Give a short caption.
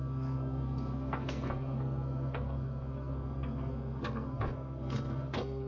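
Kubota KX057-4 mini excavator's diesel engine running steadily while the machine works.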